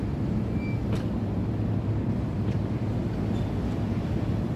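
Self-serve car wash pressure pump running with a steady low hum and rumble, while soap is flowing, with a few faint clicks.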